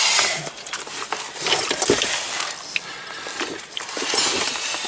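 Scattered knocks, clicks and scrapes as a car battery is handled and lowered into its tray, the plastic case bumping against the surrounding panels, the loudest knock about two seconds in.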